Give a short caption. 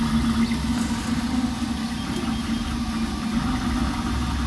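MINGDA large-format FDM 3D printer running mid-print: its stepper motors whine in shifting tones as the print head moves, over a steady hum.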